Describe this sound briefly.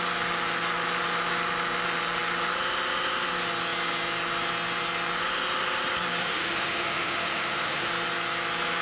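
Dremel rotary tool running at a steady speed, its buffing wheel charged with polishing compound held against the steel feed ramps of an M4 barrel extension, buffing out tool marks: a steady motor hum with a hiss of the wheel on the metal.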